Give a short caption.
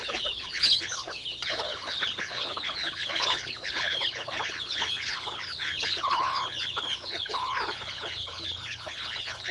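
A flock of chickens calling continuously, many short high-pitched calls overlapping.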